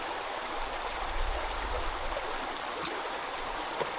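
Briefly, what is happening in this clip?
Shallow stream running over stones, a steady trickling rush.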